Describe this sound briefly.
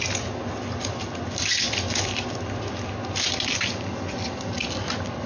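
Baby Holland Lop rabbits moving about a playpen: four short bursts of rustling and scratching.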